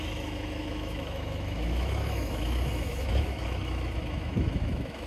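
Large hammer mill crusher running and grinding fresh, high-moisture shredded wood into sawdust: a steady deep rumble under a broad hiss, with a few louder surges in the middle and near the end.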